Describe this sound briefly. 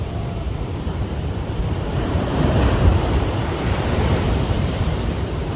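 Ocean waves crashing against the sea walls of a seaside rock pool.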